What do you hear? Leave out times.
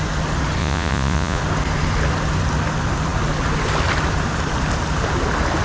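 Steady rushing of fast river current.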